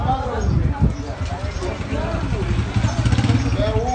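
Busy street ambience: several people talking in the background over a steady low rumble.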